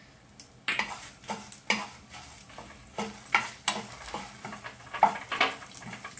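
Wooden spatula stirring dried red chillies and urad dal in oil in a nonstick frying pan. An irregular run of scrapes and light taps starts about half a second in and dies away near the end.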